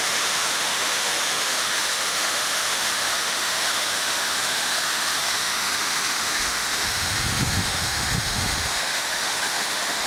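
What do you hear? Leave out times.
Sewer manhole overflowing: water spouts up around the manhole cover and splashes down over the concrete rim and the ground in a steady rushing stream, the sewer surcharged by a heavy downpour.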